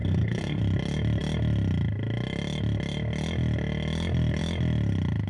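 A Honda 70 motorcycle's small single-cylinder four-stroke engine running just after a first-kick cold start, with a steady high-pitched tone alongside; the sound cuts off suddenly near the end.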